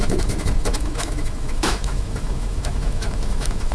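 Cotton swab scrubbing the raised lettering of an Amiga 1200's plastic case: a fast, fine scratching, with one sharper click about two seconds in. The acetone-wetted swab is rubbing leftover chrome paint out of the letters.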